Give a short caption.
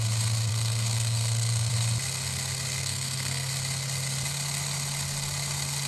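Mabuchi RS-540SH brushed DC motor running at high speed through a 3D-printed 256:1 plastic gear reduction: a loud, steady motor hum and gear whir.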